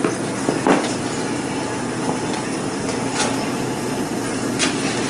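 Kittens knocking against a metal wire exercise pen: a few light clicks and knocks, the sharpest about half a second in, over a steady low room hum.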